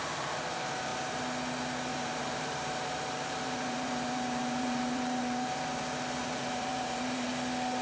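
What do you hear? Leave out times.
Router spindles of a multi-head CNC mortising machine running steadily while their bits cut curved slots into wooden rails, a loud constant whine and hum.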